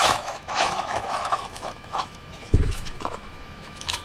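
Fries shaken out of a paper fries carton onto a paper bag, a dry rustle and patter of paper and fries. This is followed by a dull knock on the table a little under three seconds in, then a few light taps.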